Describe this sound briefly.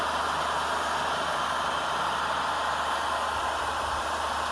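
Wood-Mizer LT40 Wide portable band sawmill running steadily while its band blade saws through a walnut log: a constant low engine drone under an even sawing noise.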